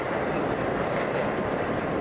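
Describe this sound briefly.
R-32 subway car running on the rails, heard from inside the front car: a steady loud rumble of wheels and motors, with a few faint clicks of the wheels over the track.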